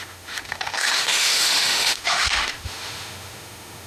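A few light clicks of a matchbox being handled, then a match struck on the box's striking strip: a loud scrape and hiss lasting about a second as it flares, followed by a shorter second scrape, then quiet burning.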